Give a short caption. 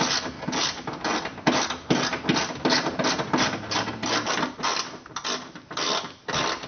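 Socket ratchet wrench being worked back and forth on a bolt in a truck's engine bay.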